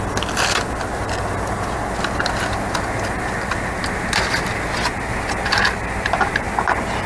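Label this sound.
fishing gear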